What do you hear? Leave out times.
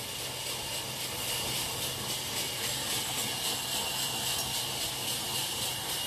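Sawmill band saw running and cutting timber with a loud, steady high hiss.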